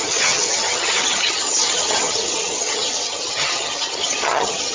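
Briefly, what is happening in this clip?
Water running from the taps of a stainless-steel drinking-fountain trough and splashing onto the drain grates, a steady rush.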